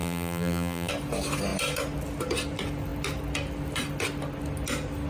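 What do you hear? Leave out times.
Metal tongs clicking and tapping against a nonstick grill pan and against each other as pieces of rice cake and onion are turned.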